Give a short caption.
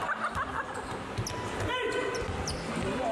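A basketball bouncing on a hardwood court in a large indoor hall, with players' voices calling across the court.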